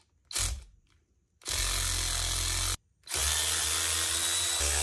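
Cordless power ratchet running in two bursts, one of about a second and one of nearly three seconds, backing bolts out of the bottom bearing carrier cap of an outboard powerhead. A short knock comes about half a second in.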